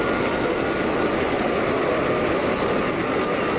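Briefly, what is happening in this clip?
Stadium crowd cheering steadily through a touchdown run, a dense even wash of voices with no single sound standing out.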